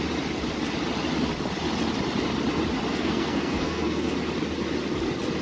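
Ocean waves breaking on a sandy beach, heard as a steady low rumble of surf.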